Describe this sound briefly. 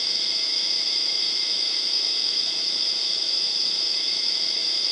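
Steady chorus of night insects such as crickets, a continuous high-pitched trill with no breaks.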